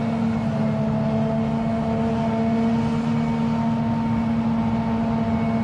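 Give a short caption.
New Holland self-propelled forage harvester running steadily at work: a continuous heavy machine drone.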